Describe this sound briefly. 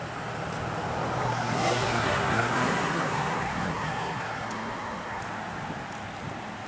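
Steady rush of creek water at a dam.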